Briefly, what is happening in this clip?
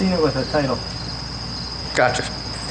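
A steady, high-pitched chorus of crickets runs under a man reading aloud into a microphone. His voice comes in short phrases with pauses between them.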